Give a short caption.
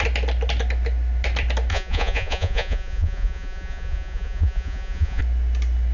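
Typing on a computer keyboard.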